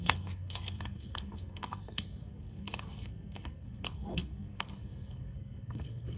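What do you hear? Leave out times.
Scattered clinks and knocks of steel kitchenware being handled, over a low steady hum.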